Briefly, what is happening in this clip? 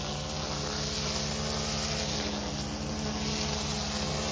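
String trimmer engine running at high revs, its line cutting through thick, tall grass.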